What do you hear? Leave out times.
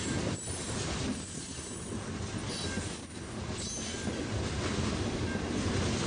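Train cars rolling past, wheels clacking over the track and squealing in short high-pitched bursts that come and go.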